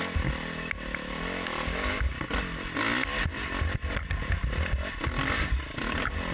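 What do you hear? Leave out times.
Dirt bike engine revving up and down as the rider works the throttle on a sandy trail, with frequent knocks and clatter from the bumps and a heavy low rumble of wind and vibration on the bike-mounted microphone.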